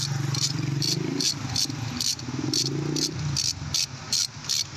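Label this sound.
ratchet wrench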